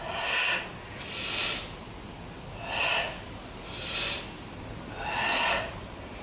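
A woman breathing audibly in and out in a steady rhythm, about six breaths in all, paced to a slow stretching movement.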